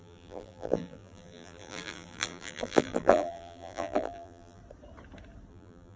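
Scattered light clicks and knocks from a plastic hamster wheel and cage, bunching up about halfway through as a finger pokes the hamster curled inside the wheel. A short creak comes just after the loudest knocks.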